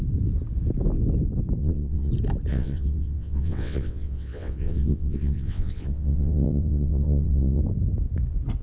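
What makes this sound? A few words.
water splashing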